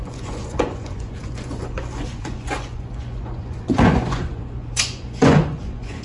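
Engine parts and their packaging being handled on a steel shop counter: a handful of sharp knocks and clunks, the loudest about four seconds in, over a low steady hum.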